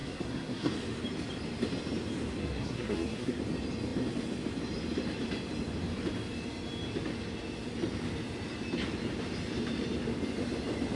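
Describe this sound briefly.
Trailer-carrying cars of a fast intermodal freight train rolling past: a steady, loud rumble of steel wheels on rail with clickety-clack over the rail joints.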